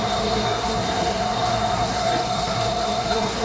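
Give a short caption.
Indesit front-loading washing machine spinning at 1200 rpm: a steady motor whine over the rushing hum of the fast-turning drum, holding an even speed throughout.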